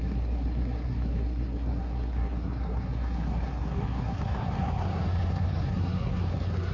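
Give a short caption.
Diesel engine of a New Holland D95B XLT crawler dozer idling steadily, a low, even hum.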